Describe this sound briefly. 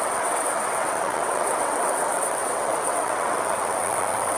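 Crickets in the meadow grass chirring in a continuous high-pitched rapid trill, over a steady distant hum.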